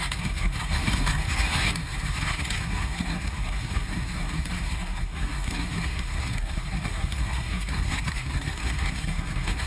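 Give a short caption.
BMW R1200RT motorcycle running at steady motorway speed: a continuous rush of wind over the microphone with the air-cooled boxer twin and tyre noise underneath.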